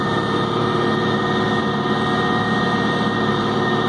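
Aircraft pushback tug's engine running steadily, heard from inside the tug's cab as it pushes a Boeing 767 freighter back on a towbar, with a steady high-pitched whine over the engine note.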